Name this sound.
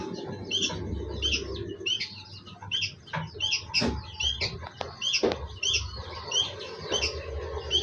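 rooster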